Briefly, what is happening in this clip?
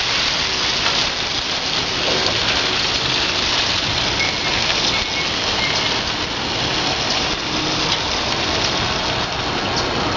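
Chicken wings sizzling and crackling on the hot grate of a charcoal-and-wood smoker, a steady hiss with many small pops and occasional light clicks.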